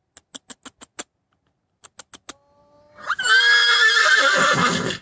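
Horse whinnying, one loud, wavering call of about two seconds in the second half. A few sharp clicks come before it.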